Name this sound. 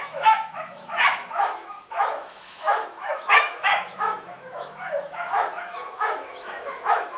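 dog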